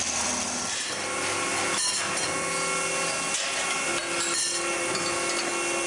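Workshop machinery running with a steady hum and whine while a steel tube is worked on a tube-forming machine, with a few short metallic knocks.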